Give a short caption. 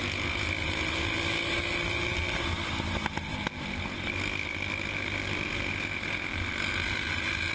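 Stock four-stroke racing kart engine running hard at high revs, heard from onboard. Its pitch rises and falls gently as the kart goes around the track.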